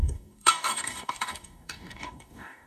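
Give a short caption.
Steel spoon scraping and clinking against the inside of a clay handi as it scoops through mutton curry.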